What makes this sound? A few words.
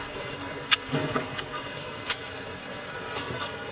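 knife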